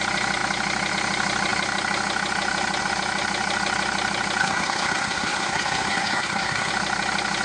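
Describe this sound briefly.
Jeep Grand Cherokee 2.7 CRD five-cylinder common-rail diesel idling, with a steady whine over the engine note. The whine is the viscous heater problem the owner is showing.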